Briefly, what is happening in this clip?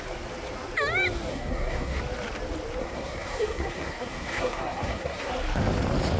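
Tour boat running through open sea, its hull throwing up churning water while wind buffets the microphone.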